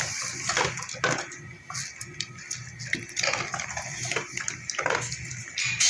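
Young Doberman nosing and licking at a concrete kennel floor: faint, irregular clicks and brief rustles.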